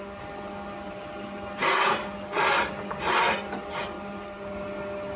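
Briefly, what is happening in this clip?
TIG welder tacking a flange onto a steel cylinder.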